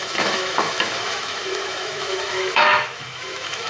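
Chopped onions, tomatoes and green chillies sizzling in hot oil in a pressure cooker pan while a wooden spatula stirs them. A few light knocks come in the first second, and one loud, brief scrape comes near three seconds in.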